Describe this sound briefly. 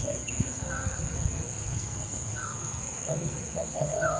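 Wild birds calling in woodland.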